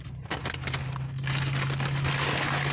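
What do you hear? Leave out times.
Paper fast-food bag and wrappers being handled, rustling and crinkling: a few sharp clicks first.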